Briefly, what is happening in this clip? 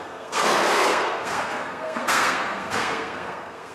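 Featherweight combat robots colliding: a series of hard impacts and thuds.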